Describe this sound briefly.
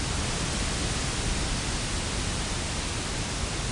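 Large ocean waves breaking.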